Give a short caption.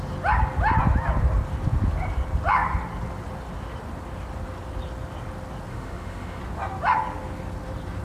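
A dog barking.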